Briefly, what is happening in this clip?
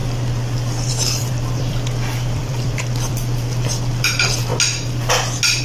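A metal spoon scraping and clinking against a large stainless-steel mixing bowl while stirring flour batter, in scattered sharp clicks.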